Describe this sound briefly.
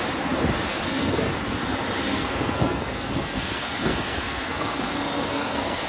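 The Rolls-Royce Trent XWB turbofans of a taxiing Airbus A350-900 running at low taxi thrust. They make a steady rushing jet noise that swells and eases slightly.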